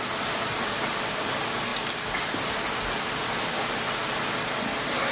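A steady, even hiss, brightest in the high treble, with no change in level.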